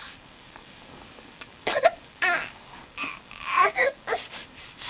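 Seven-month-old baby making short fussy squeals and cries: several brief calls rising and falling in pitch, clustered in the second half, with breathy sounds between them.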